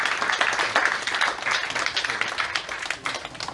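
Audience applauding: many hands clapping densely, thinning out and fading toward the end.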